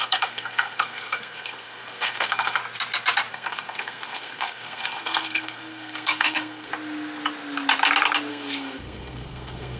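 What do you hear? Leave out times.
Press used to bend a flat steel bar over a box die.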